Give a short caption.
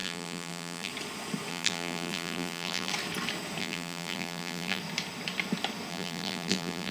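Model railway train running on track: a steady running noise with many small, irregular clicks as the wheels pass over the rail joints and pointwork, and a few sharper clicks scattered through.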